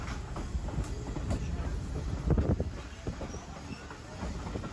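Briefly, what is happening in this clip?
Vintage 1928 streetcar rolling along the track: a steady rumble of steel wheels on rail, with knocks and clatter as it runs over rail joints.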